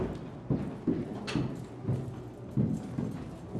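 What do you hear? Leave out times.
Footsteps going down a staircase.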